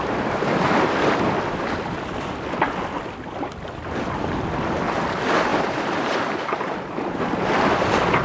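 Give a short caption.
Sea water rushing and splashing along the hull of a sailboat under way, with wind noise on the microphone.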